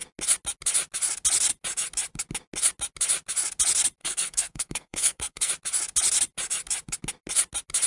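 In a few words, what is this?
marker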